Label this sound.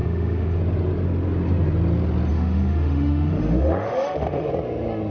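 car engine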